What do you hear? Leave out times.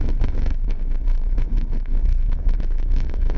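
Vehicle driving along a rough dirt track: a steady low rumble of engine, tyres and suspension, with frequent knocks and rattles from the bumps in the track. There is wind noise on the microphone.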